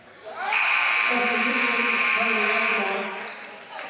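Gymnasium scoreboard buzzer sounding loudly for about two seconds, starting under a second in and cutting off around the three-second mark, with voices over it.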